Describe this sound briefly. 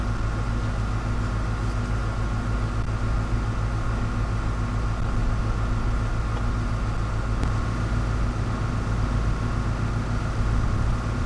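Tractor engine running at a steady speed with the PTO driving the sprayer pump.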